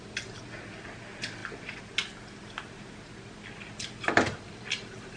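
Close-up eating sounds: wet smacking clicks and chewing as crab meat is pulled from the shell and eaten. About three-quarters of the way through comes a louder cluster of cracks as a crab leg is broken apart by hand.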